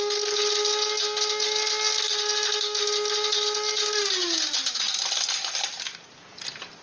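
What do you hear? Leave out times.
Small electric blade coffee grinder grinding crisp dehydrated sweet potato sheets into powder, the dry pieces rattling against the blade.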